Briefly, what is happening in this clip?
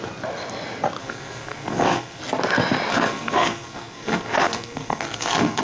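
Hands handling a headphone box and its packaging: irregular rustling with scattered light knocks and clicks, over a steady faint hiss.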